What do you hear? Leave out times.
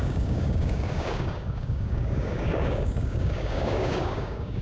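Wind buffeting a GoPro microphone.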